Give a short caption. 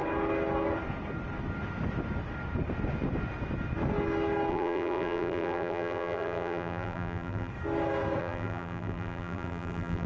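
Freight locomotive air horn blowing the grade-crossing signal.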